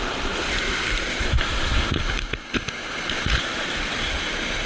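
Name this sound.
waterfall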